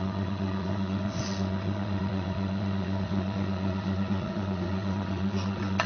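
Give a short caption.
Steady low hum in a small room, with a few light clicks and a brief soft scrape of a steel ladle against an aluminium pot as cooked mince is scooped into a bowl.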